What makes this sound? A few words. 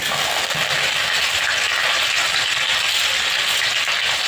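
frying onions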